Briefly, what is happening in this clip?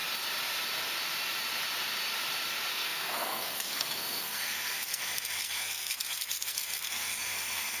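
Biesse Skipper 100 CNC panel boring machine running: a steady loud hiss and high whine from its drilling heads and air.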